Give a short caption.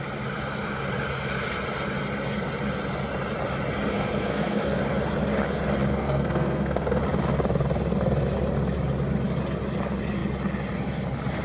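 Single-engine light helicopter running.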